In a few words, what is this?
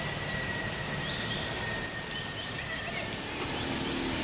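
ambience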